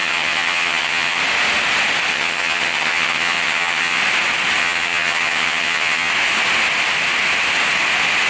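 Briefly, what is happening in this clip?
Heavy rain falling steadily on a corrugated metal roof, a dense even hiss, with runoff pouring off the roof edge.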